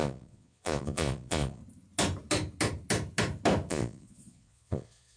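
Hammer driving nails through a pine garboard plank into a wooden boat's bottom: about a dozen sharp blows in quick runs of roughly three a second, with a short pause about half a second in and one last lighter blow near the end. The nails are going in easily, drawing the plank tight to the bottom.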